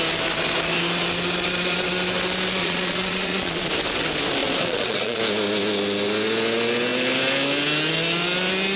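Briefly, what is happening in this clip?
Rotax DD2 kart's 125 cc two-stroke engine running at racing speed, heard from the driver's helmet camera.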